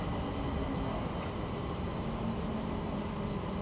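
Stockholm metro train heard from inside the carriage: a steady rumble of wheels and running gear, with a low motor hum that falls in pitch as the train slows through a station. A faint high whine sounds briefly about a second in.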